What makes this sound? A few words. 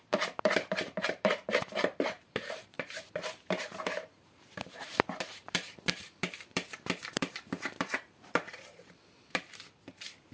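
spoon scraping bowl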